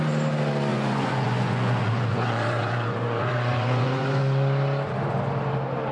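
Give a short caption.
Rally cars driven flat out on a gravel stage one after another, the first a Lancia Delta: engines revving hard, rising and falling through the gears as they pass, with tyre and gravel noise.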